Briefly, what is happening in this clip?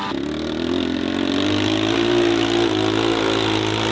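Small engine of a kids' mini jeep running under way.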